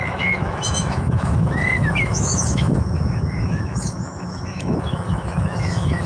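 Birds chirping in short scattered calls over the low rumble and occasional rattle of a bicycle rolling along a path.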